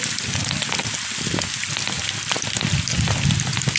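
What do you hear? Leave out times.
Wood fire crackling.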